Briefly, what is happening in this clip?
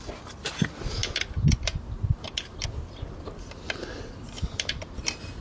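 Light, scattered metallic clicks and ticks of a spanner and the carburettor throttle linkage as throttle cables are fitted to a motorcycle's bank of four carburettors.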